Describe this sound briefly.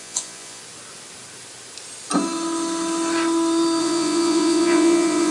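The Stainless OX CNC router's Z-axis stepper motor whines at one steady pitch as it slowly lowers the spindle onto the touch plate during a Mach3 probing move.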